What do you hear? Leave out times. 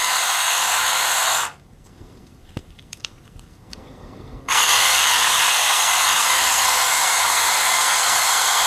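Battery-operated Flafster electric pepper grinder's motor running and grinding peppercorns on a coarse setting.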